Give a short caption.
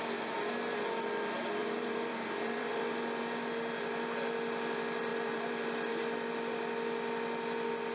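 Caterpillar excavator engine running steadily, a constant drone.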